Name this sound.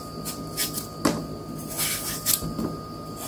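knife peeling potato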